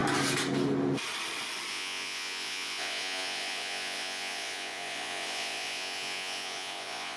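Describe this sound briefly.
A steady hum with a few knocks.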